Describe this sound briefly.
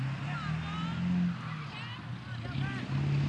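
A motor vehicle's engine accelerating.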